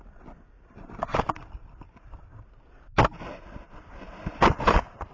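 Handling noise on the camera's own microphone as it is moved about: rustling with sharp knocks, a few about a second in, a loud one past the middle, and two more near the end.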